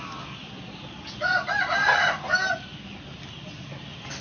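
A rooster crowing once, a pitched call of several linked syllables lasting about a second and a half.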